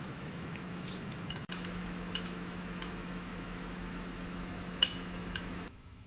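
Metal cutlery clinking lightly against ceramic bowls while eating, a handful of separate clinks over a steady low hum.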